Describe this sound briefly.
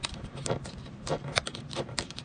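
Hands handling a charging cable fitted with a spiral plastic cable protector, making small plastic clicks and scratches.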